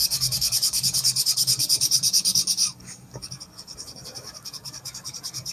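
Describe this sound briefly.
Felt-tip marker scribbling rapidly back and forth on paper to colour in an area. The strokes are loud for most of the first two thirds.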